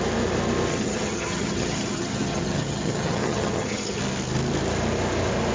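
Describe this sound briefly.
LASKI F500H stump grinder running at working speed, its cutter wheel grinding into an ash stump. A steady engine note sits under the continuous rasp of the teeth chewing wood.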